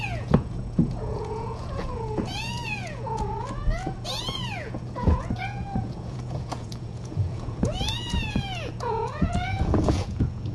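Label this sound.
kitten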